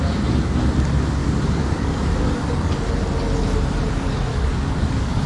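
Wind buffeting the action camera's microphone: a steady low rumble that rises and falls slightly without pause.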